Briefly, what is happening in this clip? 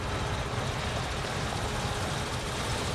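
Taxi under way: steady engine and road noise heard from inside the cabin.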